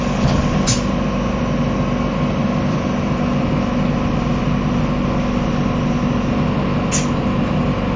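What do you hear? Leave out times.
Electric commuter train heard from inside the carriage: a steady running hum and rumble.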